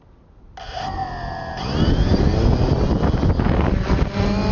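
Small multirotor drone's electric motors start with a whine about half a second in, then its propellers spin up loud and it lifts off, the motor pitch shifting up and down as it climbs.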